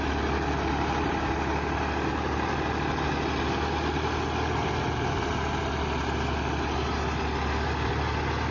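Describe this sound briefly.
Fiat 480 tractor's three-cylinder diesel engine running steadily under load while it drives a front-mounted reaper through standing wheat.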